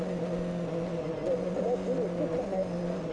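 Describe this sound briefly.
Citroën Xsara WRC's turbocharged 2.0-litre four-cylinder rally engine heard from inside the cockpit, running hard at high revs.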